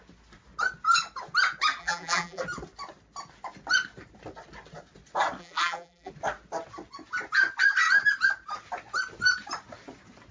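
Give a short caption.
A litter of young puppies whining and yipping.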